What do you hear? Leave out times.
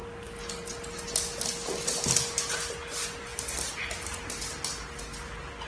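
Two small dogs play-fighting.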